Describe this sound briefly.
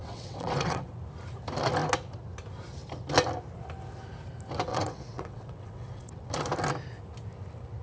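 Pipe wrench tightening a threaded fitting onto steel pipe.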